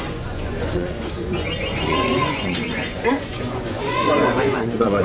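People's voices talking and reacting, with a high wavering sound lasting about a second, one and a half seconds in.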